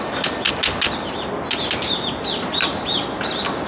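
Small wild birds chirping, a run of short repeated chirps in the second half. Several sharp clicks come in the first three seconds, the loudest about a second in.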